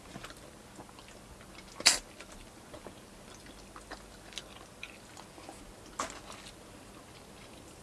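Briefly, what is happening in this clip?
People eating by hand: chewing and mouth clicks, heard as scattered small clicks.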